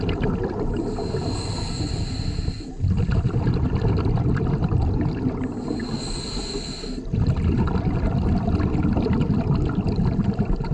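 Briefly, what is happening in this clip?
Scuba diver breathing through a regulator underwater.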